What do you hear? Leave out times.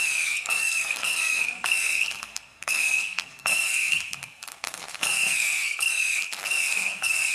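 Weco Aragon 120-shot whistler battery firing.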